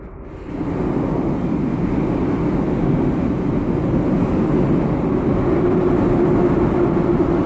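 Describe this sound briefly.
Moscow metro train running in beneath the bridge: a loud, steady rumble of wheels on rails and running gear.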